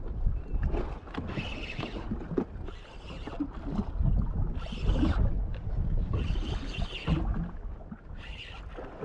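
Wind buffeting the microphone over water sloshing against a small boat, with about six short hissing splashes a second or two apart.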